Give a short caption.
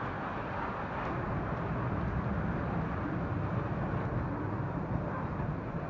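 Children's amusement-park train ride running along its steel track.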